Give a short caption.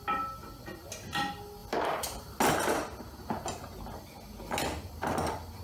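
Sharp metallic clinks and knocks, about seven separate ones, some with a brief ring.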